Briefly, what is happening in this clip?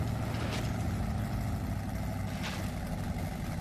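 A vehicle engine running with a deep, steady low rumble, broken by several sharp cracks.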